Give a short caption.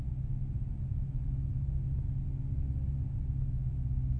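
Cessna 172M's four-cylinder Lycoming O-320 engine and propeller droning steadily in flight, heard loud from inside the cockpit.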